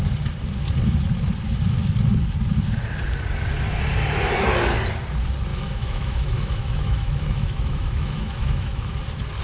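Wind buffeting the microphone of an action camera on a moving road bike: a steady low rumble, with a brief rushing swell about three and a half to four and a half seconds in.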